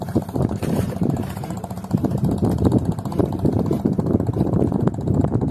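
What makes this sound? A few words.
boat engine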